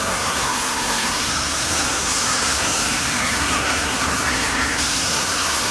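Steady, loud rumble and noise of a spinning kiddie airplane ride in motion, heard from a seat on the ride, with wind buffeting the microphone; a faint high tone slides downward near the start.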